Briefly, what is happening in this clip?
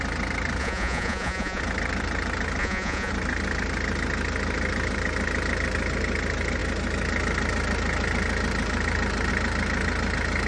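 Komatsu FD30C-16 3-ton diesel forklift engine idling steadily, heard close up at the open engine bay.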